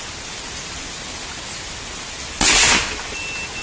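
A CBC B57 .177 (4.5 mm) PCP air rifle fires a single shot about two and a half seconds in: one sharp crack with a short decay. A brief faint high beep follows.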